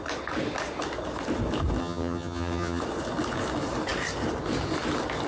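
Wire whisk beating thin cake batter in a plastic bowl: faint, irregular clicks and taps of the wires against the bowl, with a low thump about two seconds in.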